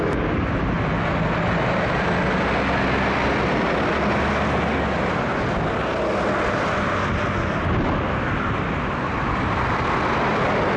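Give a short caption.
Articulated Scania lorries passing close by on a motorway, one after another. Their tyres and diesel engines make a steady, loud rush, with other motorway traffic behind.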